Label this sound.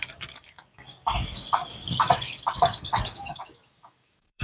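chewing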